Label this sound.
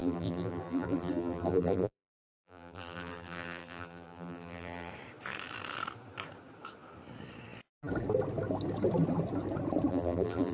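animal sounds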